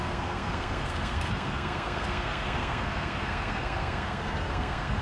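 Diesel locomotives of a Norfolk Southern freight train moving slowly, a steady low noise mixed with road traffic.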